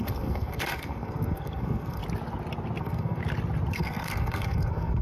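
Hands groping through shallow seawater over rocks and weed, with light splashing and trickling and a steady low rumble of wind on the microphone. Two short, sharp sounds stand out, about half a second in and near the end.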